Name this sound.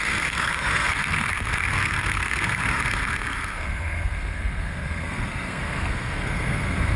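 wind noise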